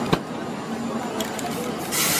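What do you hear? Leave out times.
Small clicks and scraping from a hand working paint on the canvas.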